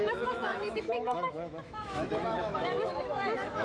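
Several people talking at once in a close-packed group of reporters: overlapping chatter, no single voice standing out.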